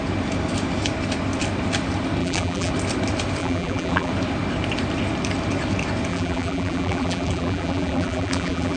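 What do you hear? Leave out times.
Scottish Fold cat licking paste from a squeeze-tube treat.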